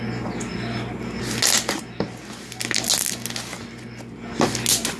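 Fingers squeezing and pressing a glossy slime, making a few short, sharp crackling pops and squelches: one about one and a half seconds in, a cluster around three seconds, and two more near the end.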